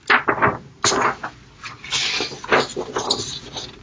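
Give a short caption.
Paper signs rustling and flapping as they are handled and swapped, in several short bursts.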